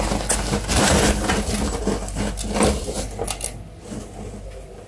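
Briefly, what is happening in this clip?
Pet rats scrabbling in dry wood-shaving bedding: irregular rustling and crackling with a few sharper scrapes.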